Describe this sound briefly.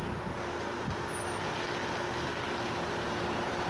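Outdoor background rumble and hiss of road traffic.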